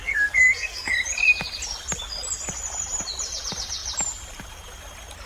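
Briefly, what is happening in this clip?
Forest ambience.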